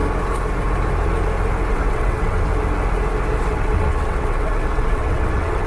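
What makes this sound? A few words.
boat engine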